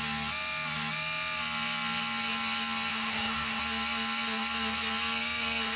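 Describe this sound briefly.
Small Harbor Freight rotary tool running a felt polishing wheel against a gold grill.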